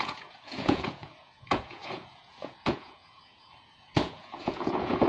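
Blade chopping into a banana plant's soft trunk: five sharp cuts about a second apart, then from about four seconds in a long crackling, rustling crash that grows louder as the cut banana plant topples through its leaves.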